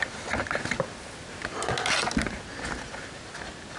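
Soft rustling with a scatter of light clicks and taps, and a denser burst of rustling about two seconds in that ends in a dull knock.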